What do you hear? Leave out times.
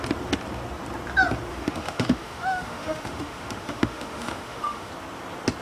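Puppies giving a few short, high squeaks, with scattered light clicks and knocks between them.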